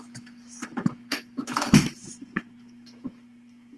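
Kittens clambering and scuffling on a carpeted cat tree: a string of short scratches and light knocks, the loudest about two seconds in, over a steady low hum.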